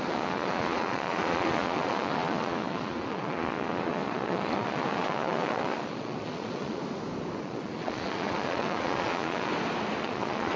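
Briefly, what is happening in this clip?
Ocean surf.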